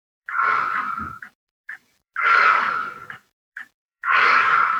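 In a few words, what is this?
breathing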